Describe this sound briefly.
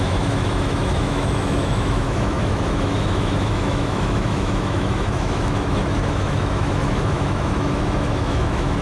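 Heavy truck's diesel engine and road noise heard inside the cab while driving, running steadily.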